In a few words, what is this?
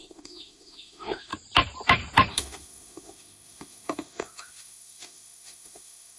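hand tool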